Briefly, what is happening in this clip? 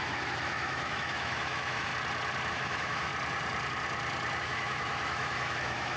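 Geo Metro XFI's 1.0-litre three-cylinder engine idling steadily, heard up close in the open engine bay.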